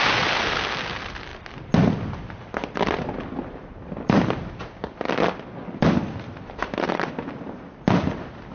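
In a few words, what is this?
fireworks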